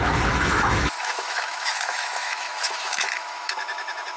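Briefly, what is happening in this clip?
Shower water running, a steady hiss of spray.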